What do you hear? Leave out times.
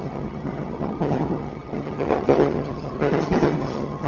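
Inside a JR West 227 series 1000 electric train running at speed: a steady rumble from the running gear, with repeated clacks as the wheels pass over rail joints.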